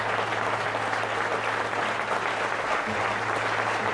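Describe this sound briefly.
Audience applauding.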